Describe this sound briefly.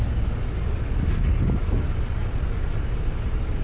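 Steady low rumble of a moving bus, engine and road noise heard from inside the passenger cabin.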